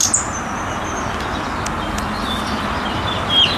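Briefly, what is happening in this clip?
Songbirds calling in the open.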